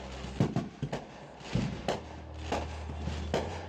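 Aerial fireworks display: shells bursting in a quick irregular string of sharp bangs, about nine in four seconds, over a steady low hum.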